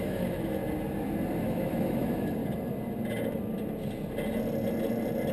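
Front-load garbage truck's engine running steadily with road noise as the truck drives slowly, and a short knock near the end.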